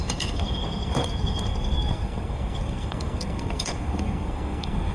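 A bird's rapid high trill that stops about two seconds in, over faint outdoor quiet, with a few sharp clicks, the loudest about half a second in.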